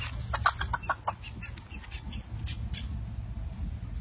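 Chicken clucking: a quick run of about five short calls about half a second in, then a few fainter ones, over a steady low rumble.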